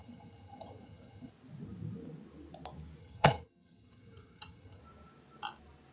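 Scattered clicks of a computer mouse and keyboard while a spreadsheet formula is being edited: about seven sharp single clicks at uneven intervals, the loudest about three and a half seconds in.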